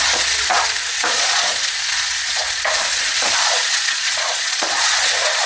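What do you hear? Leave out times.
Chopped onion, sweet pepper and thyme sizzling loudly in hot oil in a nonstick frying pan, stirred with a spatula that taps and scrapes against the pan now and then. The sizzle slowly dies down.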